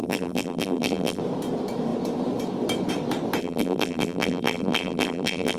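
Hand hammer striking a red-hot ring of 5 mm bar stock on the horn of an anvil, about four blows a second with a metallic ring, shaping a belt buckle. A steady low hum runs underneath.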